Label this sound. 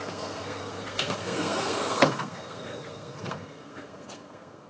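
sliding door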